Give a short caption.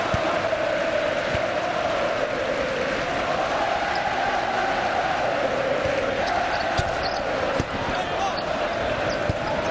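Basketball arena crowd, many voices chanting together in a sound that rises and falls, with a few knocks of the ball bouncing on the court.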